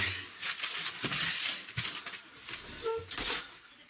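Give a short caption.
Clatter, scraping and knocking as an old washing machine drum is handled and taken apart.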